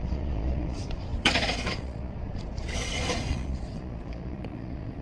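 Metallic clatter of small metal parts clinking together: one sharp burst about a second in, then a shorter, hissier rattle about a second later.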